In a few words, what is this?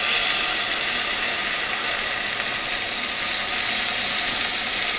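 water pour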